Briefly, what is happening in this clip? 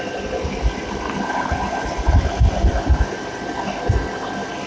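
Hair dryer blowing on a low setting, a steady rushing hiss with a faint steady whine, and a few soft bumps.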